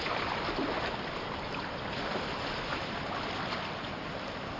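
Shallow surf washing and splashing around a wader's legs, with steady wind noise rumbling on the microphone.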